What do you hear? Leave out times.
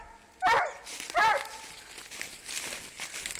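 Young Cantabrian scent hound giving tongue on a wild boar trail.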